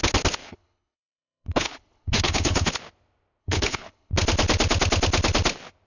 shoot gun shooting shot weapon firing military warfare army war rifle attack pistol sniper shooter fire machinegun